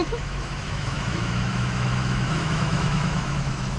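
Pickup truck engine running steadily as the truck drives along a dirt road, heard from inside the cab: a low engine hum with road noise that grows a little stronger about midway.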